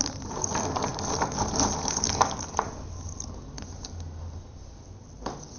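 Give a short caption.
Dried areca nuts clattering and rustling against one another as they are handled in a heap, in several bursts with quieter gaps between.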